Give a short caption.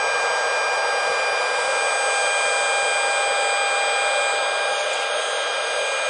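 Airbus A321 jet engines heard inside the passenger cabin during the climb after takeoff: a steady rushing hiss with a high, even whine of several tones over it.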